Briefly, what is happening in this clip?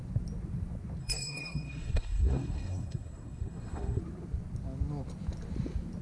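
Spinning reel cranked steadily as a hooked fish is reeled in from a boat, with a steady low hum underneath and occasional knocks of handling and of the rod against the boat.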